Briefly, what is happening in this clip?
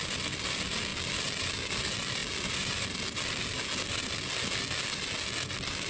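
Hand-held sparklers burning: a steady fizzing hiss of sparks, dotted with many tiny crackles.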